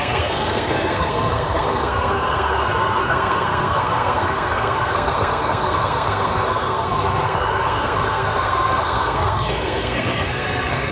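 Gas torch flame hissing steadily as it is played over the bulbs. Its tone shifts near the start and again just before it cuts off, about a second before the end.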